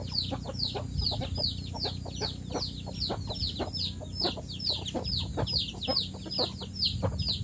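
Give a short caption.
Young parakeet chick calling over and over.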